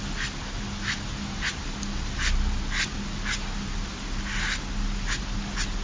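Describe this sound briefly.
Flat watercolour brush stroking black paint onto paper.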